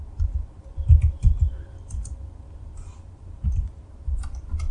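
Typing on a computer keyboard: an irregular run of key clicks and dull thumps, with a short pause a little past the middle.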